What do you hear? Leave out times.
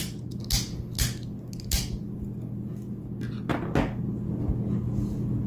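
Miniature keychain OTF (out-the-front) knife's spring-driven blade firing out and snapping back under the thumb slider.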